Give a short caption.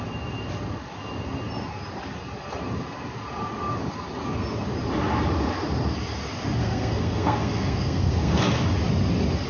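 City tram running along street rails close by.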